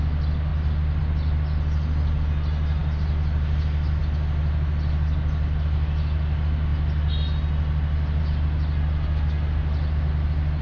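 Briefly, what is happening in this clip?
Diesel locomotive of a freight train running steadily, a low drone.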